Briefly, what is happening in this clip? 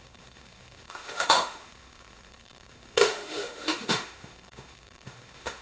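Stainless steel pot lid and saucepan clanking together.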